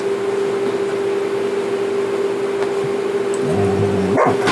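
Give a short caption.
Dogs play-fighting.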